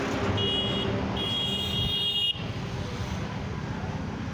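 A vehicle horn gives a short toot and then a longer one of about a second that cuts off sharply, over steady street traffic noise.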